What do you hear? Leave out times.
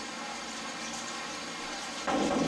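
A dog barking.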